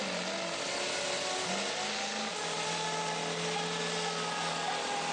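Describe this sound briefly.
Lifted diesel pickup doing a burnout.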